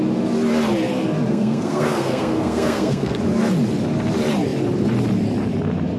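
A stream of winged 360 sprint cars, V8 engines at full throttle, passing close by one after another, about one a second, each pitch dropping sharply as it goes by.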